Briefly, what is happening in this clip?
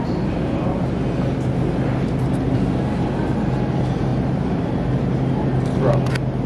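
Steady low hum and noise of a supermarket produce aisle.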